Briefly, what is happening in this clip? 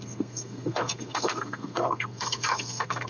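Clicks and knocks of a shotgun being handled and lifted into view.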